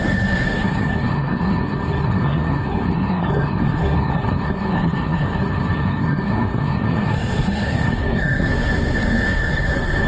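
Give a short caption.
Helicopter engine and rotors heard from inside the cabin in level flight: a steady, loud drone with a steady high whine over it.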